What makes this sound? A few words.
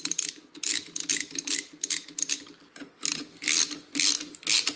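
ratchet wrench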